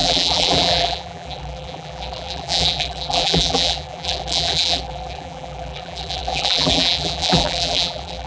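Weimaraner's claws and paws scrabbling and thumping on a wooden floor as it pounces on a laser dot, in several short flurries of clicks and scrapes.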